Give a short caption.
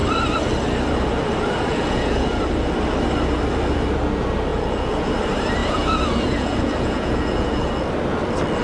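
Steady low machinery drone with constant thin whining tones in it, over wind and water noise.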